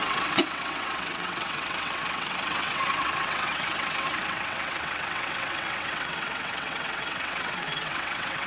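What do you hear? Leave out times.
Wheel loader's diesel engine running steadily as it empties its bucket into a dump truck.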